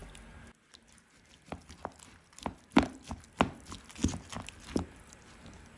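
Wooden spoons clacking and scraping in a large bowl as bibimbap with fried eggs and gochujang is mixed: a run of uneven sharp clicks and soft squelches about one and a half to four and a half seconds in.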